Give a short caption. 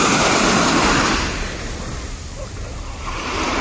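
Small waves of the calm Baltic Sea lapping and washing onto a pebbly shore.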